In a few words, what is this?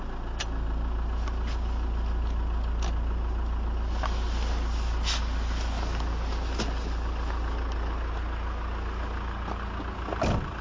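diesel engine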